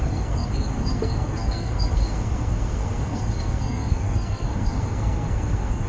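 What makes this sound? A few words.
crow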